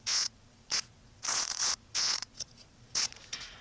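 Five short scraping and rubbing noises from a phone camera mount being handled and adjusted, with a faint steady hum underneath.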